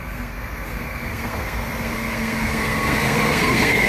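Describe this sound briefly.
A nordbahn Stadler FLIRT electric multiple unit runs in alongside the platform.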